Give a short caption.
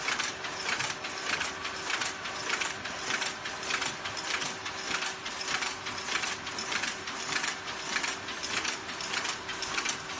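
Automatic tinplate can body-making machine running at speed.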